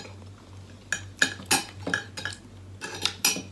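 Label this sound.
cutlery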